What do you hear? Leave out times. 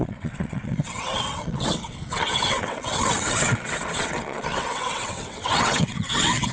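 Radio-controlled monster truck driving and jumping on a dirt course: its motor whines, rising and falling with the throttle, with sharp knocks as it lands and hits obstacles.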